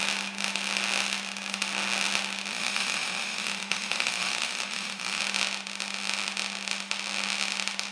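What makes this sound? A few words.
welder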